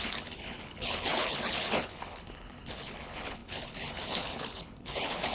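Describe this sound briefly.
Clear plastic packets crinkling and rustling as a hand rummages through and handles a pile of packaged cloth face masks.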